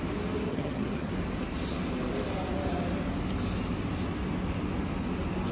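Steady low rumbling background noise of a restaurant dining room, with no distinct events.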